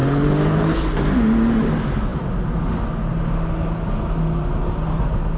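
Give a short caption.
Sports car engines accelerating hard, in several rising and falling sweeps of engine pitch.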